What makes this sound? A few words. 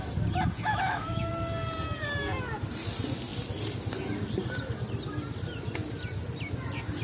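animal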